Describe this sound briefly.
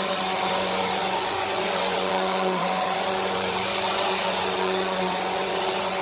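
Bissell PowerForce Helix upright vacuum cleaner running steadily while pushed back and forth over carpet, a high steady whine over its motor hum.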